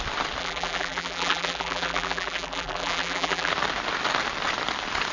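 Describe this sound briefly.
Heavy rain falling steadily, a dense wash of countless close drop hits.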